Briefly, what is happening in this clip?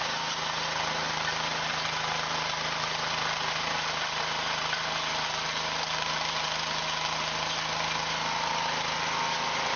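Walk-behind snowblower's gas engine running steadily under load as it clears snow, a constant drone with no change in pitch or level.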